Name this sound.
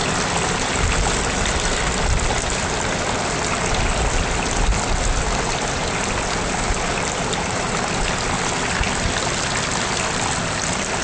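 outdoor ambience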